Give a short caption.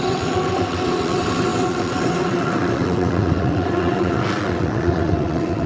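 Canadian Pacific freight locomotives passing close beneath.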